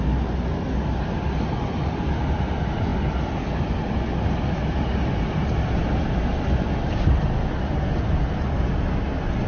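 Ram pickup truck moving slowly through deep snow, heard from inside the cab: a steady low rumble of engine and tyres, with one thump about seven seconds in.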